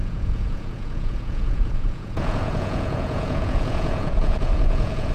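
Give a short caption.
Lifted pickup truck's engine idling, mixed with a rough low rumble of wind on the microphone.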